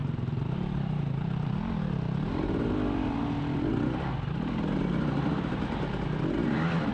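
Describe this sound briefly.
Enduro motorcycle engine riding off-road, its revs rising and falling over and over as the throttle is worked.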